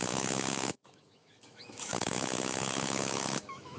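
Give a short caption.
Cordless impact wrench hammering on the rear wheel hub's axle nut in three bursts.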